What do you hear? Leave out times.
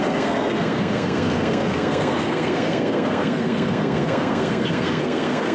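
Empty intermodal well cars of a long freight train rolling past at close range, their steel wheels rumbling and clattering steadily on the rails.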